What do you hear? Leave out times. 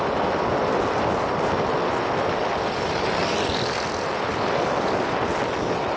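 Loud, steady wind noise rushing over the microphone of a handheld phone on a bicycle descending at about 80 km/h.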